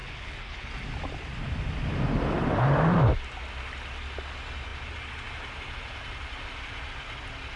Kanaleneiland, Utrecht, The Netherlands - hydro ARK/MWK
hydrophones and stereo mic
June 2014